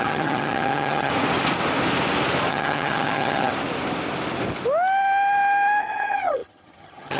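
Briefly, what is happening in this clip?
Go-kart engines running in a steady drone.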